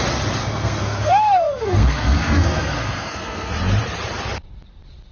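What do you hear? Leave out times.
Off-road 4x4 engine under load and heavy water splashing as the truck drops into and ploughs through a muddy, water-filled trench.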